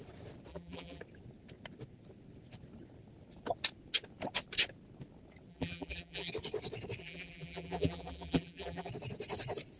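Chef's knife held in a Hapstone T1 guided sharpener scraping over a water whetstone in a continuous rasp of quick strokes in the second half, preceded a little before the middle by a few sharp clicks.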